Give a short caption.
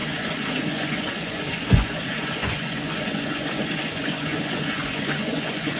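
Red fox eating wet food off a metal tray: a few soft knocks as it bumps and licks the tray.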